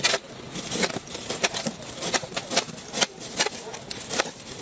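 A large kitchen knife slicing the rind off a whole pineapple in repeated downward strokes, with sharp, irregular knocks on the cutting board about two or three times a second. Steady low background noise runs underneath.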